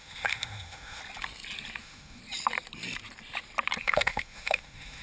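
Muffled water sounds heard from a camera held just under the lake surface: quiet sloshing with a few sharp knocks of water on the camera's housing. A cluster of small splashes comes between about three and a half and four and a half seconds in as it nears the surface.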